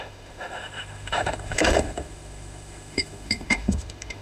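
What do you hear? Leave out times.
Hawfinch's beak and feet tapping, clinking and scraping against a clear cup at close range: irregular clicks and short clattering bursts.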